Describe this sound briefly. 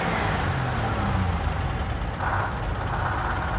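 Detroit Diesel bus engine running after being reprimed from running out of fuel.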